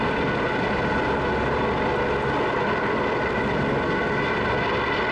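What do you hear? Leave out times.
Airbus AS365 Dauphin twin-turbine helicopter hovering with a load slung beneath it: a steady whine of several high tones over a constant low rotor rumble.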